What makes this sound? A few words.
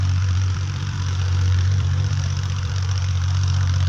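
tractor engine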